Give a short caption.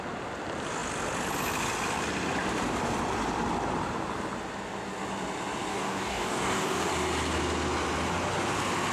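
Fire engines passing on an emergency run, diesel engines running under road noise.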